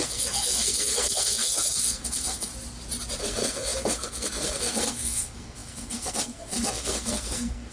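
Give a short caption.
A pen scratching faintly on sketchbook paper in short drawing strokes.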